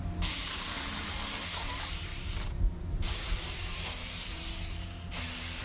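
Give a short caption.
Saker 20 V battery mini chainsaw with a 4-inch bar cutting through a low stump.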